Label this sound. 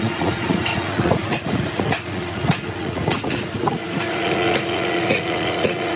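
grinding machine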